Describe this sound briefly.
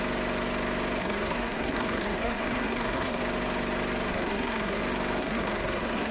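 Film projector running steadily.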